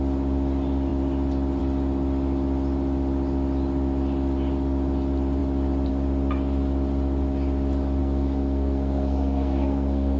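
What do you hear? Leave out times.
A steady, unchanging low drone of several pitches held together, with a few faint clicks over it.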